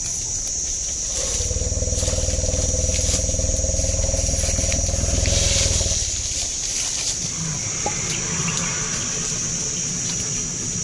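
A wild Asian elephant giving a low, steady rumble for about five seconds, starting about one and a half seconds in, over a constant high hiss.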